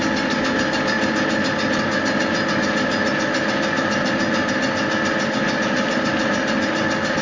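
A grinding machine's abrasive wheel grinding down the weld built up on a rotating bus wheel hub, a steady grinding with a held whine. This is the finishing cut on the welded-up wheel seat, restoring the seat that was worn when the wheel nuts worked loose.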